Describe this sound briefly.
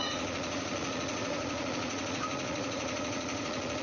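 Air compressor running steadily with a constant machine drone.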